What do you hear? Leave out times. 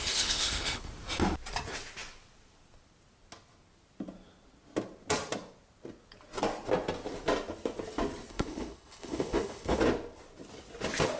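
A utility knife drawn along a metal straightedge to score a thin hammered copper sheet makes a long scraping hiss with a couple of sharp knocks. Scattered light clicks and rustles follow as the thin metal sheet is handled.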